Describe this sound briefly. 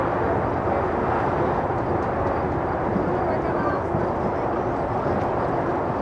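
Steady outdoor background noise with a low murmur of distant voices.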